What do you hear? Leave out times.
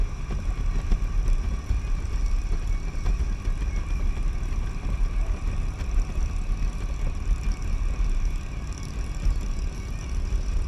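Wind rush buffeting a helmet-mounted camera's microphone at road speed on a Harley-Davidson touring motorcycle, over the low, steady drone of its engine.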